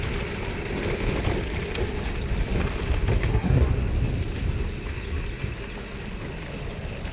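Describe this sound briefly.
Wind buffeting the microphone of a chest-mounted camera on a moving bicycle, with the tyres rolling over a narrow concrete path and occasional light clicks from the bike.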